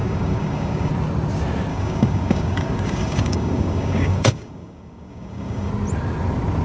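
Rustling as a gloved hand works over a car seat's leather and plastic trim, with two light clicks a little past two seconds in and one sharp click about four and a half seconds in. After the sharp click it goes nearly quiet for about a second, then the rustling returns.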